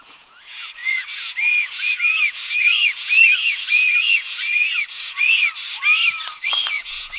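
Black storks at the nest giving a quick string of high, wheezy whistled calls, about three a second, during an aggressive clash between the pair. A few sharp knocks come through as well, one just after the start and two near the end.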